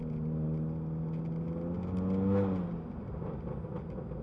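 Turbocharged 1.5-litre four-cylinder engine of a Honda Accord Sport, breathing through a catted aftermarket downpipe and front pipe with resonator and muffler deleted, pulling under acceleration. It is heard from inside the closed cabin. The note climbs steadily in pitch and loudness to a peak about two and a half seconds in, then falls away as the engine comes off the load.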